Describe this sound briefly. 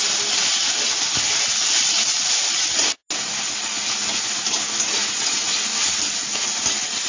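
Fresh chhana (cottage cheese) frying in a little oil in a steel kadai: a steady sizzle as its moisture cooks off, with a spatula stirring and breaking it up in the pan.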